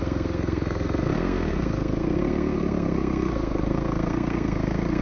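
Kawasaki KX250 dirt bike engine running at low revs. A quick throttle blip rises and falls about one and a half seconds in, followed by a few smaller uneven rises before it settles back to a steady beat.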